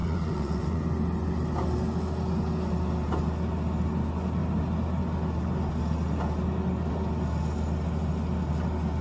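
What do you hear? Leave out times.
Tata Hitachi tracked excavator's diesel engine running steadily as it digs, with a faint steady whine over the low drone.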